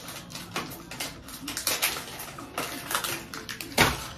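Small crackles and clicks of a Reese's Peanut Butter Cup being unwrapped and eaten, with one louder knock about four seconds in.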